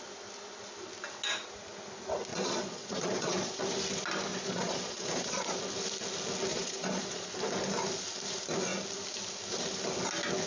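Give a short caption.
Chopped onions and garlic sizzling in oil in a steel kadhai, stirred with a metal ladle that scrapes the pan in short strokes.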